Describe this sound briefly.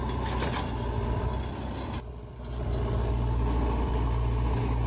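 Heavy diesel engine running steadily with a low hum.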